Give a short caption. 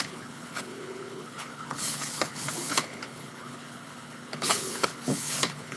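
Pages of a photo book being turned by hand: faint paper rustles and flicks in several short bursts.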